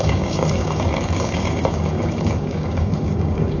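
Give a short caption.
Milk pouring in a steady stream through a steel strainer into a pan, a faint continuous liquid splash.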